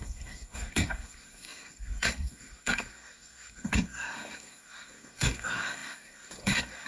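Pick repeatedly striking into soil while digging, about nine sharp, irregular blows roughly once a second, one of them louder a little past halfway.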